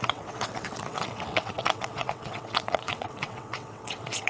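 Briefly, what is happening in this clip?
Close-miked chewing of a soft, sugar-dusted, strawberry-jam-filled yeast doughnut, with many small wet mouth clicks and bites throughout.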